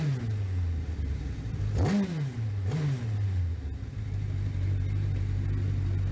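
Sports 1000 racing car's 1000 cc motorcycle engine, heard from the cockpit, blipped three times in quick rises and falls of pitch as the car slows to a stop, then idling steadily from about three and a half seconds in.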